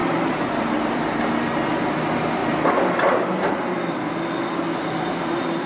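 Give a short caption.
Liebherr wheeled excavator's diesel engine running steadily under load as the hydraulic arm swings a full bucket of soil.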